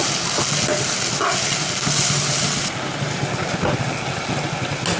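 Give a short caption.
Sliced onions and boiled tapioca sizzling in ghee in a pan while a steel spatula stirs them, with a few scrapes and knocks against the pan.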